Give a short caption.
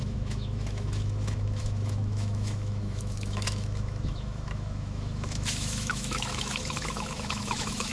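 Light clicks as the hose clamp on the pool pump's plastic fitting is worked loose.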